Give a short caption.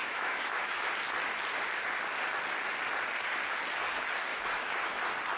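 Audience applauding: a dense, even clapping that holds steady.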